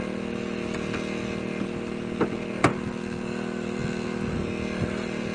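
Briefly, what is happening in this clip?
An engine running at a steady speed, with a few sharp clicks or knocks over it.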